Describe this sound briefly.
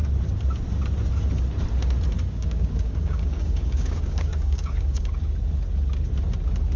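A 1988 Suzuki SJ413 Samurai, with its 1.3-litre four-cylinder engine, driving on an unpaved mountain track. It is heard as a steady low rumble of engine and road, with scattered clicks and rattles.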